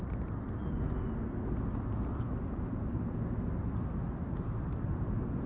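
Steady low rumble of wind buffeting an action camera's microphone over open water.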